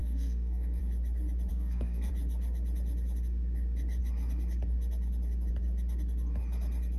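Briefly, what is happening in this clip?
Faber-Castell Polychromos coloured pencil scratching lightly on the paper of a colouring book in many short strokes, over a steady low hum.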